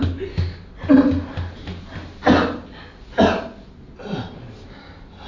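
A woman crying in short choked sobs and coughs, with two sharp, loud bursts about two and a half and three and a half seconds in, then growing quieter.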